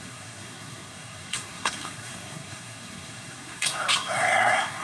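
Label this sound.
rooster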